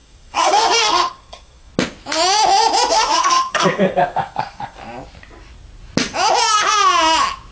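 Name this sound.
baby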